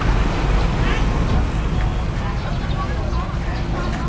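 Busy street-market background: a steady low rumble with faint, scattered voices of people nearby.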